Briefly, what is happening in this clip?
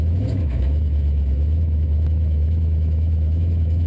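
355 crate V8 of an IMCA sport modified idling loudly, heard from inside the cockpit.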